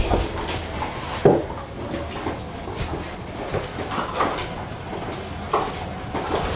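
Scattered knocks and light plastic clatter as a crow handles a plastic cup toy on a wooden pallet, with one sharp knock about a second in and bursts of rustling near the start and later on.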